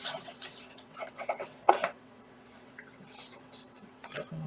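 Packaging being handled and unpacked: rustling with several light taps and clicks, the sharpest about two seconds in.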